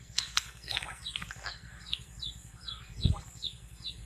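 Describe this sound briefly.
Small birds chirping.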